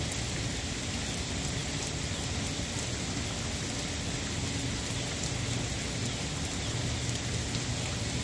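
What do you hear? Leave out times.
Steady rain falling, with many scattered individual drops tapping sharply through the hiss.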